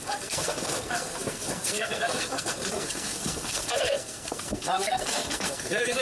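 Indistinct voices talking, with one sharp knock a little before the end.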